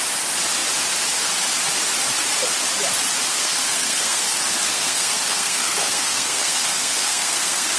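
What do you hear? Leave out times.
Steady rushing of a shallow stream running over rocks.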